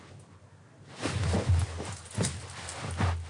Rustling Fabric 2
textile, movement, rustle, rustling, clothing, moving, shirt, cloth